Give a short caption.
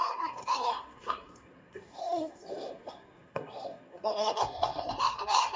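A toddler boy laughing in repeated bouts, with babble between them and short lulls.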